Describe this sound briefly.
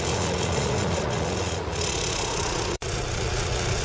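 A car engine idling, a steady low hum heard from inside the car's cabin.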